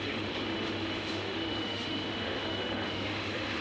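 Steady shop background: a constant low hum with faint, steady high-pitched tones and a few faint ticks, as from the store's ventilation or refrigeration.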